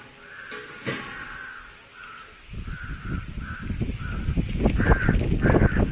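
Crows cawing over and over, short calls about two a second, getting louder about four and a half seconds in. Low rumbling noise rises underneath from about two and a half seconds in.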